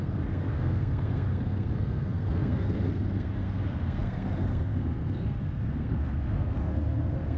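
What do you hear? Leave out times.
Steady, loud rumble of a moving motor vehicle with wind buffeting the microphone, as heard while riding along a street.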